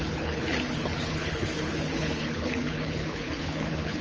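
Steady low mechanical hum of a machine running.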